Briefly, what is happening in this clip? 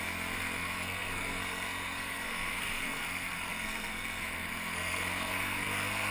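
BaltMotors BM Motard 200 supermoto's single-cylinder engine under way on the road, its revs rising and falling again and again as it is ridden through the gears.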